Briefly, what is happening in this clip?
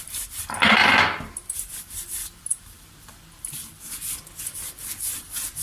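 Hands rolling and pressing soft bread dough on a floured granite countertop: soft rubbing, light pats and small taps.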